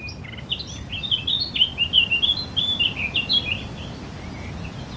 Near Münsing - birds in a grove, distant traffic. [I used the Hi-MD recorder Sony MZ-NH900 with external microphone Beyerdynamic MCE 82]